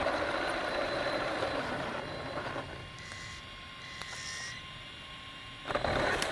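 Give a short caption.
Radio-controlled car running, a steady noise of its motor and drivetrain with several sharp knocks.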